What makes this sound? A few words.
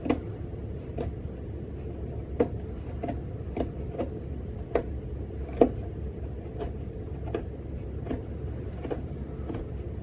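stitch pick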